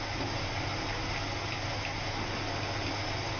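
Metal lathe running with a steady mechanical hum, its chuck spinning a small steel shock absorber part as the cutting tool is brought up to it, with a few faint ticks.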